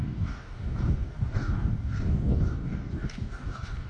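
Black-legged kittiwakes calling at their nesting cliff, short harsh calls about two a second, over a loud steady low rumble.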